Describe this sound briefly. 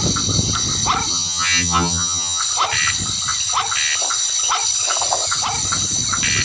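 Night chorus of frogs and insects.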